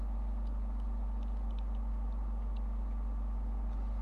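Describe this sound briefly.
Steady low electrical hum and hiss of the recording's background.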